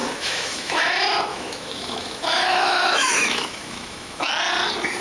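Domestic cat meowing three times, each call lasting about half a second to a second, begging to be given tuna.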